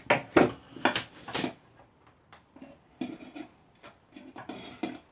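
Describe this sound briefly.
Stainless steel bowls knocking, clicking and scraping as a thin tool is levered at the rim to prise a hardened polyurethane resin casting out of the bowl mould.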